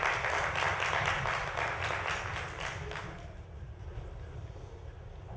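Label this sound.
applause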